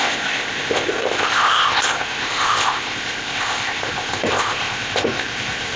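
Handling noise of a plastic RC boat hull with a bent-wire rudder bracket being moved about on a hard floor: scattered light clinks and taps with some rustling, the sharpest taps about one and a half seconds in and again a little past the middle.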